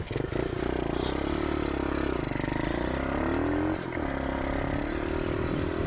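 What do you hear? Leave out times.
Pit bike engine revving up and down as it is ridden over grass, with wind rumble on the microphone.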